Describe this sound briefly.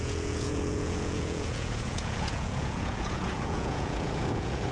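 Onboard sound of a Sodi RT8 rental kart racing, its four-stroke engine running hard, the pitch rising and falling as it brakes and accelerates through the corners. Other karts' engines sound close by.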